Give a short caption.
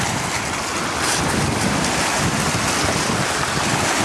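Lake waves breaking and washing over the shallows, with wind buffeting the microphone.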